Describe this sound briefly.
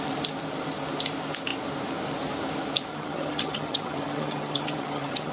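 Scored sausages frying in hot oil in a wok.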